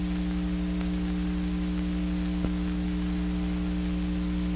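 Steady low electrical hum over hiss from the soundtrack of an old, worn film print, with one faint click about two seconds in.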